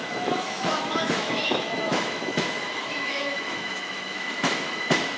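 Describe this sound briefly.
Southeastern electric multiple unit moving slowly along the platform.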